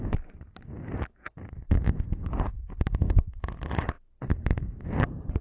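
Plastic syringes handled close up right over the microphones: irregular sharp clicks and scratchy rubbing in short bursts, with brief pauses between them.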